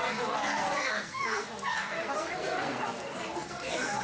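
Overlapping chatter of many children's voices talking at once in a classroom.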